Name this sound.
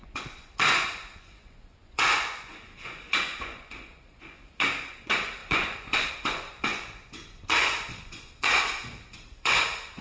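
flooring nailer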